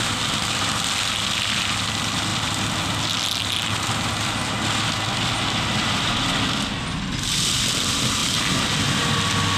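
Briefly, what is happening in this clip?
New Holland T7.230 tractor's six-cylinder diesel engine running under load while its front-mounted FAE forestry mulcher's rotor shreds brush and soil.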